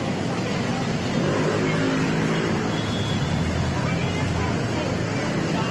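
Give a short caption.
Steady noise of busy road traffic, with people talking faintly.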